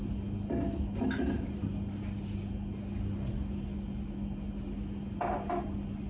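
Kitchen clatter: a few short knocks and clinks of dishes or cupboard doors, a couple about half a second in and two more near the end, over a steady low hum.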